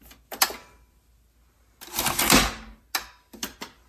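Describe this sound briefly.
Single-serve pod coffee maker: a few sharp plastic clicks and one louder clunk as the pod is loaded and the machine is closed.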